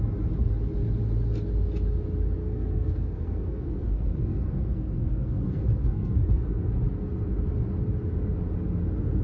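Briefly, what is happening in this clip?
Inside a moving car: steady engine and tyre rumble from the road, with an engine tone that slowly rises in pitch several times.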